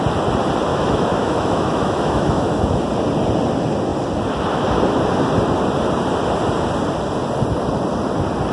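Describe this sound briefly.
Small Lake Michigan waves breaking on a sandy beach.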